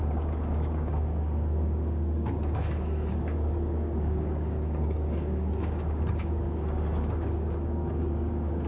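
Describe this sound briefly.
Bobcat E26 mini excavator's diesel engine running steadily under working load, with a number of short knocks and clanks scattered through it.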